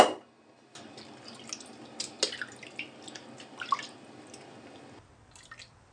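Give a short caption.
Kitchen sounds of tomatoes being prepared: a few sharp knocks.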